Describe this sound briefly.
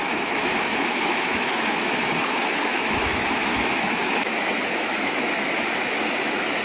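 Shallow rocky river rushing over stones and small rapids: a steady rush of flowing water.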